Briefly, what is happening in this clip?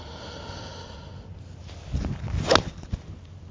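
Golf club striking the ball on a full approach swing.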